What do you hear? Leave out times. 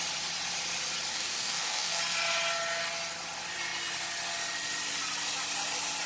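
Horizontal band resaw running under test, sawing wood fed along its conveyor belt: a steady machine hum with several held tones and a few brief louder swells.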